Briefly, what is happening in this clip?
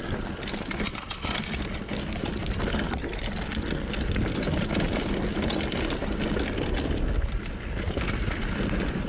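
2015 Giant Trance full-suspension mountain bike being ridden over a rocky dirt trail: a steady rumble of tyres on loose stones and dirt, broken by frequent sharp rattles and knocks as the bike bounces over rocks.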